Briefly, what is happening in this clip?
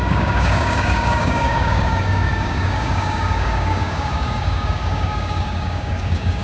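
CN diesel locomotives passing close.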